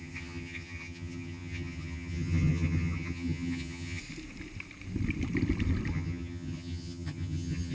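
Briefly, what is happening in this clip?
Scuba diver's regulator exhaling underwater.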